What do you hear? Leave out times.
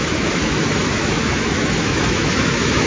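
White water cascading down a smooth rock chute in a small waterfall.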